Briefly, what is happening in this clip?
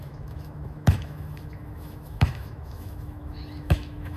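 Volleyball struck by players' hands and forearms in a long rally.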